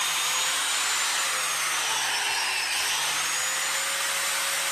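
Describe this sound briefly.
Angle grinder with a flap disc grinding rust off a steel hatchet head: a loud, steady grinding hiss over the motor's whine.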